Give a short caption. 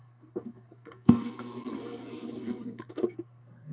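Handling noises: a series of sharp knocks and thumps.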